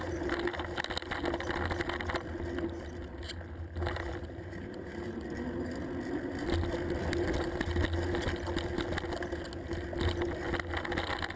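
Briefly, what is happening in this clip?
Mountain bike climbing a dirt singletrack, heard through a handlebar-mounted camera: continuous rumble and rattle from the tyres and bike over the rough trail, with a steady hum underneath.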